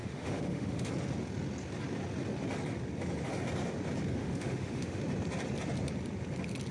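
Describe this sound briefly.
Heavy tractor trucks pulling loaded rear-tipping dump semi-trailers drive past close by on a dirt road. There is a steady, heavy rumble of engines and tyres, with frequent clanks and knocks from the trailers.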